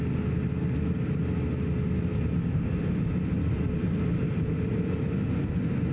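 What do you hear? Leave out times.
Cabin noise of an Airbus A350-900 taxiing, heard from a window seat over the wing: a steady low rumble from the Rolls-Royce Trent XWB engines at taxi power, with a steady mid-pitched hum running through it.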